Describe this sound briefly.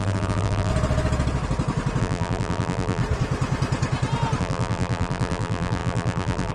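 Outrigger boat's inboard engine running steadily.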